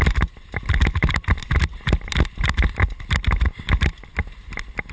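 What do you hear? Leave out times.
A mountain bike rattling and clattering as it rides down a rough, rocky dirt trail: dense runs of knocks and jolts from the tyres, frame and chain over stones, easing off briefly a couple of times before picking up again.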